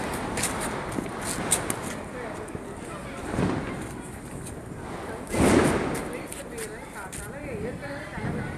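Firecracker bangs, muffled: a smaller one a little under three and a half seconds in and the loudest about five and a half seconds in, each followed by a short tail, with a few faint crackles before them and faint voices after.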